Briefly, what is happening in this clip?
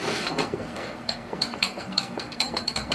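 Milling machine cutting a home-cast cast iron block.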